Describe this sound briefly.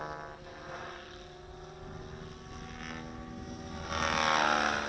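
Align T-Rex 700E Pro DFC electric RC helicopter in flight, its rotor and motor whine sliding up and down in pitch as it manoeuvres and passes.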